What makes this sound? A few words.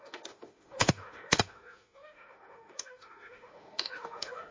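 nail gun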